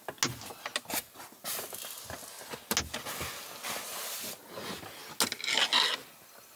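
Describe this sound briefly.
Blackout shades being peeled off a car's inside windows and handled: a string of irregular clicks and knocks mixed with rustling.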